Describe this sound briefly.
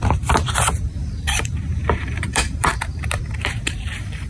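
Scissors snipping around paper leaf stickers: irregular sharp snips, with a few longer stretches of paper rustling as the sheet is handled.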